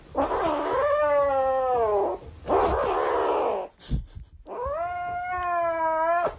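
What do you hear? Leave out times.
Grey kitten yowling while holding a plush toy that a hand reaches for, guarding it.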